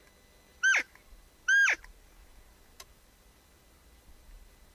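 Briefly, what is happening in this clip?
Roe deer call blown to imitate a doe's peep during the rut, luring a roebuck.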